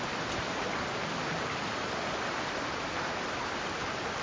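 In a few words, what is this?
stream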